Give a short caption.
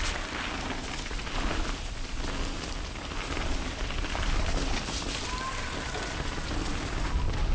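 Canyon Strive mountain bike riding down a leaf-covered dirt trail: knobby tyres crackling over dry leaves and dirt, with clicks and rattles from the bike.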